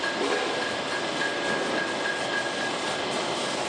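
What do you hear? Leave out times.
Steady, loud rushing hiss of a compressed-air paint spray gun and spray-booth extraction running without a break while safe panels are sprayed.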